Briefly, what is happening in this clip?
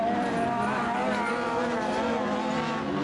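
Engines of several autocross racing cars running on a dirt track, their pitches repeatedly rising and falling and overlapping as they accelerate, shift and lift off through the corners.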